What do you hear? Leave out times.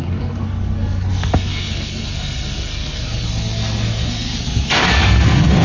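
Pickup truck engine idling steadily, heard from inside the cab.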